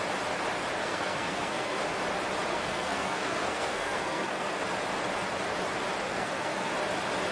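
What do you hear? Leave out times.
Heavy rain falling on banana leaves: a steady, even hiss with no single drops standing out.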